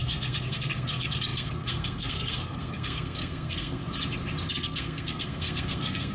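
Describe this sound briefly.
Many small birds chirping rapidly in quick, high, overlapping calls, with a steady low hum underneath.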